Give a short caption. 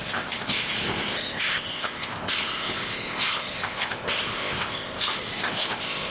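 Hydraulic paper plate making machine running through its cycle.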